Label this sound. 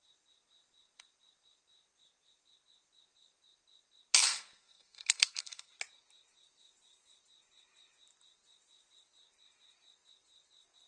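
air rifle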